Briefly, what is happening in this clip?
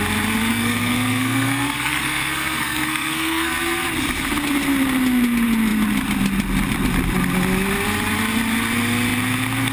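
Legend car's Yamaha 1200 cc four-cylinder motorcycle engine at racing speed, heard from inside the cockpit.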